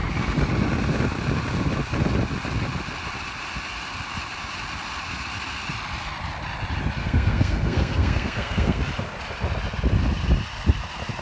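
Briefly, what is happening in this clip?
Pink and blue firework fountains burning, a steady rushing spray of sparks with scattered crackles, over an irregular low rumble.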